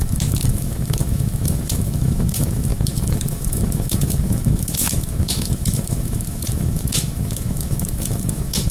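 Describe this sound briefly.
Wood fire crackling in a fireplace: irregular sharp pops and snaps over the steady low noise of the flames.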